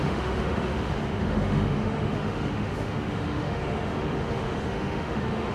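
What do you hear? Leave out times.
Scania K230UB bus's rear-mounted diesel engine and road noise heard from inside the passenger cabin as the bus drives along.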